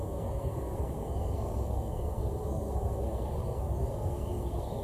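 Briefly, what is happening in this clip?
Outdoor ambience: a steady low rumble with faint bird calls in the distance.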